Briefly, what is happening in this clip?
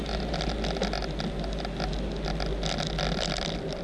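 Wind rumble and tyre-on-road noise picked up by a camera mounted on a moving bicycle, with a few sharp knocks as the bike jolts over bumps.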